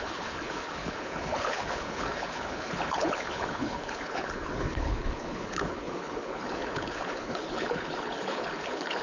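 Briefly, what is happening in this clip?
Fast-flowing river water rushing steadily.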